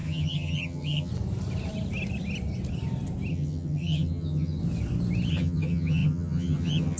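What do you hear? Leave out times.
A flock of ducklings peeping, many short high peeps in quick succession over a steady low rumble.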